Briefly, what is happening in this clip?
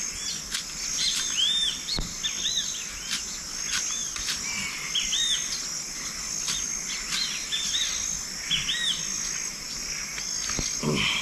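Rural tropical ambience: a steady high-pitched insect chorus with many small bird chirps.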